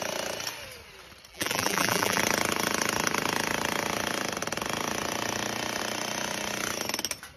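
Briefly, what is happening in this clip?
Electric demolition hammer chiselling into a concrete slab.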